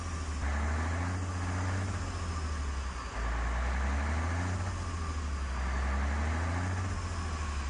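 Diesel engine of a Mercedes-Benz Actros 1840 tractor unit idling, with a low rumble that swells and eases every couple of seconds.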